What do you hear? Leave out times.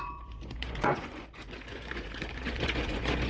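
Frozen fruit chunks dropping into a glass blender jar, clinking and thunking irregularly with short glassy rings, along with the crinkling of the plastic freezer bag they are poured from.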